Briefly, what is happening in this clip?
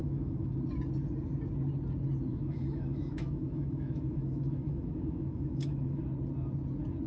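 Steady low drone inside the cabin of a Boeing 737 MAX 8 in flight: engine and airflow noise from its CFM LEAP-1B engines, heard at a window seat over the wing.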